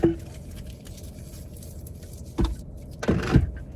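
Rustling and handling of fast-food packaging and a drink cup inside a car, over a steady low hum. There is a brief rustle at the start and louder crinkling bursts about two and a half and three and a half seconds in.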